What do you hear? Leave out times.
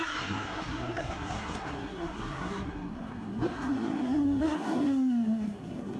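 A Porsche 911 GT3 rally car's engine at racing speed.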